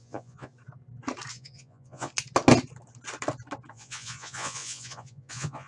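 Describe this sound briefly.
Foil trading-card packs crinkling and tearing open, with a cardboard box being opened and handled: irregular bursts of crackling and rustling, and a few sharp snaps.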